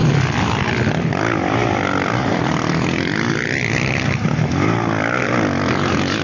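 Motocross dirt bike engines revving hard as the bikes race past on the dirt track, the pitch rising and falling again and again with the throttle.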